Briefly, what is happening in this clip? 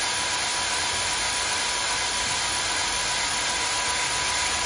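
Sawmill machinery running with a steady whirring noise.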